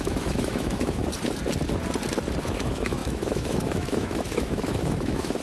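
Steady low rumbling racetrack ambience from the broadcast feed as the harness field follows the mobile starting gate, with no single sound standing out.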